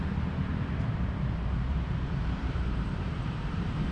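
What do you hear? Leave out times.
Road traffic passing close by on a city street: cars and motorcycles driving past with steady engine and tyre noise.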